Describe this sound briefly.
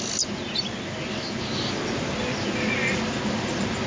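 Pin-tailed parrotfinch singing.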